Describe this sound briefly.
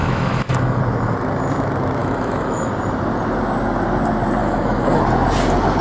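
Heavy fire trucks' diesel engines running as the trucks drive past at close range.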